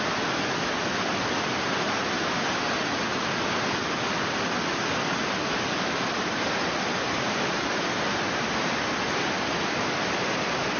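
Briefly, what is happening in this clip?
Steady, unbroken rushing of a fast mountain stream.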